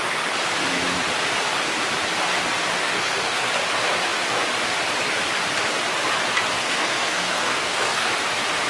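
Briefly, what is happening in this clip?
Steady, even rushing hiss that holds the same level throughout.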